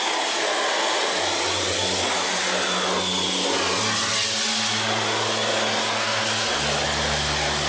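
Pressure washer spraying a steady jet of water against a car's door and door jamb, a loud, even hiss of spray.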